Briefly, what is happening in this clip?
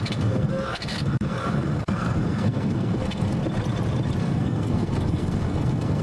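Light aircraft's piston engine and propeller running steadily, a loud low drone.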